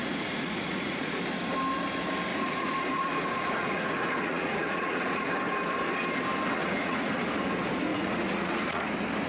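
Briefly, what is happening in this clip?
Marion Model 21 electric shovel digging: its electric motors and gearing run with a steady whine and mechanical clatter.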